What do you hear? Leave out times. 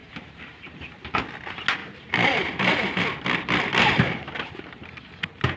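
Corded electric drill driving self-drilling tek screws through a corrugated galvanized iron roof sheet into steel tube purlins.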